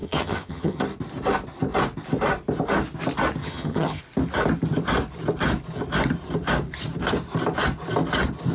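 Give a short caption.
Steel hand file drawn back and forth across the willow graft block on a cricket bat's toe, shaping it in quick repeated rasping strokes.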